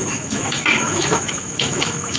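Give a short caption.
Two people eating rice and egg curry with their bare hands from metal plates: wet squishing of rice being mixed and mouth sounds of chewing, with scattered clicks and taps.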